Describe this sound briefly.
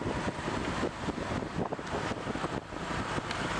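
Engine of a motorized outrigger boat running steadily under way, mixed with wind noise on the microphone.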